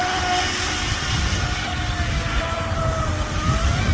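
Brushless electric RC speedboat running at speed: a steady high motor whine that dips in pitch and then rises again near the end, with a low rumble underneath from about halfway in.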